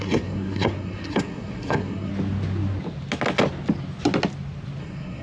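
Knife knocking on a plastic cutting board while chopping garlic cloves: single cuts about two a second, then a quick flurry of rapid chops a little past the halfway point.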